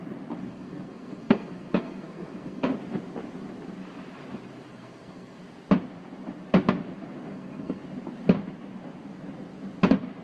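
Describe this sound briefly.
Aerial firework shells bursting.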